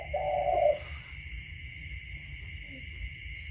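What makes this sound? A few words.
animal call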